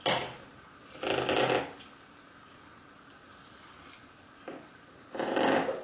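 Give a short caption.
Scissors cutting through layers of black T-shirt jersey.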